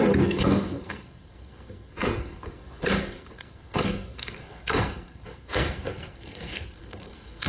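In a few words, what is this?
slime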